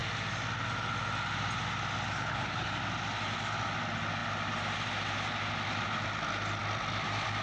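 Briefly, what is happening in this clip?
Diesel farm tractor engines running steadily under load, pulling a plough and a laser land leveller across the field, a continuous drone with an even hiss above it.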